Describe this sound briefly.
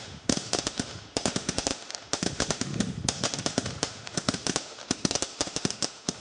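A 200-shot comet tube firework firing in quick succession.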